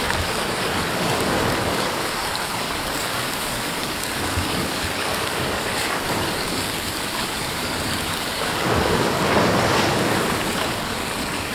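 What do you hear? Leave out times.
Vegetables sizzling in a wide black pan over a wood fire, a steady frying hiss that swells louder a few times as fresh greens and chopped tomatoes go into the hot oil.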